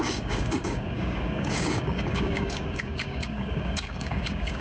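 Close-miked wet chewing and lip-smacking on boiled sausage, a string of irregular sharp mouth clicks over a steady low background hum.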